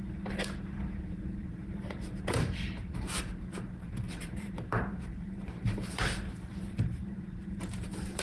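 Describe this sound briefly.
Bottom case of a Dell Latitude 7450 laptop being pried off with a plastic pry tool: irregular clicks, snaps and knocks as its clips come loose.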